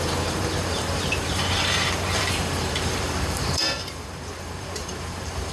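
Jalebis deep-frying in a wide kadai of hot oil, a steady sizzle over a low hum. A single sharp click about three and a half seconds in, after which the sizzle is quieter.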